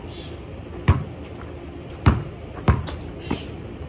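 A basketball bouncing hard on a concrete driveway: three sharp thuds at uneven spacing, about a second apart, and a softer one just after.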